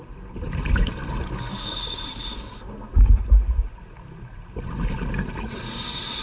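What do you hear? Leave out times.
A scuba diver breathing through a regulator underwater.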